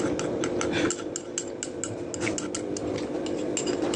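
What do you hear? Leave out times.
Eating at a meal: cutlery clicking and scraping against a plate in many small, irregular clicks.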